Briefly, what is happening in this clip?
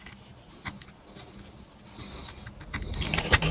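Irregular clicking, tapping and scraping of small tools and materials being handled at a workbench.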